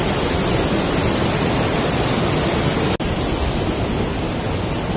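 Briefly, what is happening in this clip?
Gorge river rapids rushing over rocks.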